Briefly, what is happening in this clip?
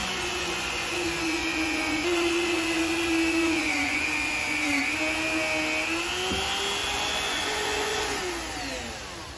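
Flex-shaft rotary tool (Dremel-type) running a small buffing wheel against steel pliers.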